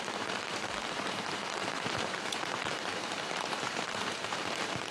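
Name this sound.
rain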